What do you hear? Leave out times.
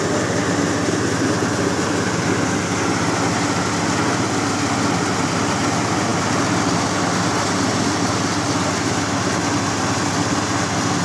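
Engine-driven corn sheller running steadily under load while cobs are fed through it. A steady engine drone sits under a dense, high rattle of cobs being stripped and kernels pouring from the chute.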